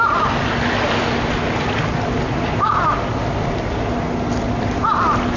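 A gull calling three times, short arched calls about two and a half seconds apart, over a faint steady background hum.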